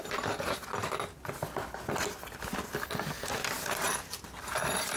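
Hands handling unboxing packaging: a small black cardboard box and paper inserts being picked up and shuffled. Light irregular taps and clicks, with a louder rustle near the end.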